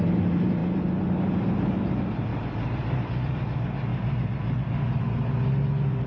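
Car engine running steadily under a steady rushing hiss; its hum drops a little in pitch about two seconds in.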